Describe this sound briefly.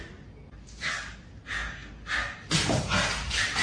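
Cat meowing in drawn-out, arching calls.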